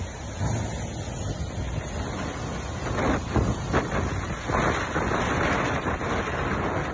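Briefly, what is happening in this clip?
Strong storm wind and heavy wind-driven rain, the gusts buffeting the microphone.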